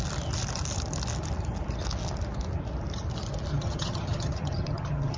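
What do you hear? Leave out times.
Outdoor background noise: a steady low rumble, with faint crinkles and ticks from paper burger wrappers being handled while people eat.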